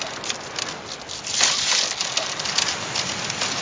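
Plastic PVC tubes and joints of a strandbeest frame clicking and rattling as they are handled, with a louder burst of rattling noise about one and a half seconds in.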